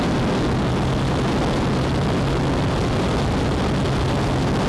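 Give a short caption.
Onboard sound of a Starmax P-51 Mustang RC model plane in flight: its motor and propeller running steadily with wind rushing over the mounted camera's microphone, very loud and distorted. The low hum shifts in pitch now and then as the throttle changes.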